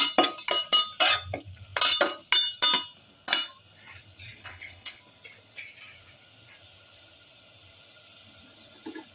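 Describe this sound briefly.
A perforated steel spatula scraping and clinking against a metal pot as chunks of lamb in thick gravy are stirred, in quick irregular strokes.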